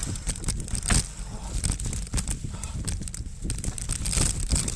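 Mountain bike riding over a rooty, leaf-covered singletrack: tyres crunching through dry leaf litter, with a dense run of irregular clicks and rattles from the bike jolting over roots and rocks.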